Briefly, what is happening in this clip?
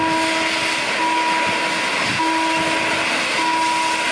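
Saxon IV K narrow-gauge steam locomotive 99 1608 starting away with its train: steam hissing from the open cylinder drain cocks, with exhaust beats underneath.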